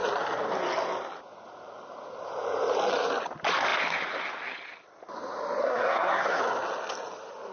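Longboard wheels rolling and sliding on asphalt during squat slides: a rush of noise that swells and fades, with several abrupt breaks.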